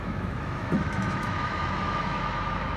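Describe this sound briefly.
Battery-electric Raymond swing-reach truck running: a steady low hum.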